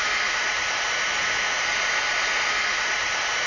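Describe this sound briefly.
Hot air gun just switched on.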